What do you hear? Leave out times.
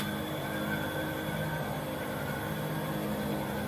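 A steady mechanical hum made of several held tones.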